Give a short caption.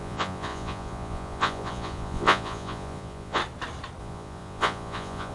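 Scattered sharp cracks of gunshots from other shooters on the range.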